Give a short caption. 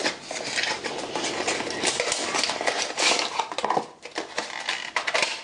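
Handling of a small cardboard box and its packaging while a Ring rechargeable battery pack is taken out: a dense run of rustles, scrapes and small clicks against a tabletop.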